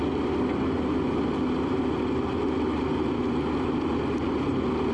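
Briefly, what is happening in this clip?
LiuGong single-drum vibratory road roller's diesel engine running at a steady, even drone while the machine compacts a layer of crushed stone.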